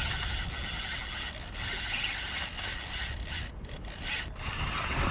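Spinning reel being cranked, its gears whirring steadily with a rasping sound, over low wind rumble on the microphone; the whir briefly drops out twice near the end.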